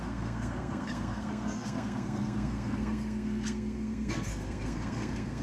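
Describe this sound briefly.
Heavy diesel construction machinery, bulldozer and dump truck engines, running steadily.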